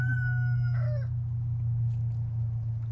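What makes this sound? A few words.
rooster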